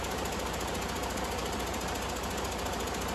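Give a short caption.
Detroit DD15 14.8-litre inline-six diesel engine running steadily at idle, a rapid, even diesel clatter with no change in speed.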